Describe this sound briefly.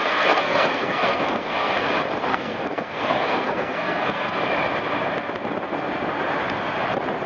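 Jet engines of a landing Boeing 747-400 airliner: a steady rushing jet noise with a faint whine, heard as it flares, touches down and rolls out.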